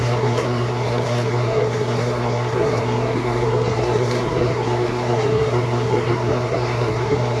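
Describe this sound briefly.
Steady hum of a ventilation fan: a constant low drone with a faint, even higher tone above it, unchanging throughout.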